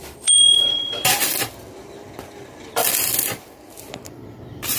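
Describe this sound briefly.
Arc welding on a steel staircase frame.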